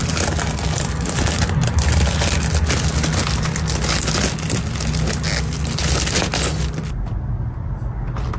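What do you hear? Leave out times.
Clear plastic packaging crinkling and crackling as it is torn open and pulled off a keyboard cover.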